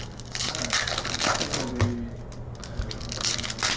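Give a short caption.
Trading card packs being opened and sorted by hand.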